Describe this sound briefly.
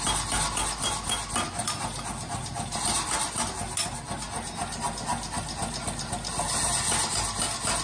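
Mechanical power hammer pounding a red-hot axe head in a rapid, steady run of blows over the machine's running motor.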